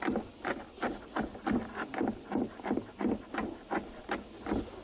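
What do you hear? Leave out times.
Large chef's knife chopping garlic cloves on a wooden cutting board.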